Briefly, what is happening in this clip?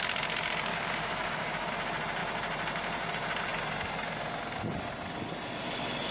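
Case 1370 Agri-King tractor's 8.3-litre six-cylinder diesel engine running steadily.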